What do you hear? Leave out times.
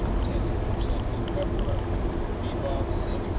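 Road and engine rumble inside a moving car's cabin, with talk from the car radio underneath and scattered light ticks.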